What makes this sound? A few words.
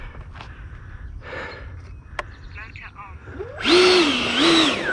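electric motor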